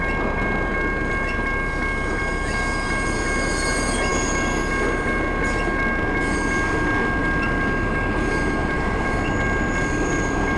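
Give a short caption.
Freight train of double-stack container well cars rolling past: a steady rumble and clatter of wheels on rail, with brief high wheel squeals now and then. A steady high ringing tone runs over it.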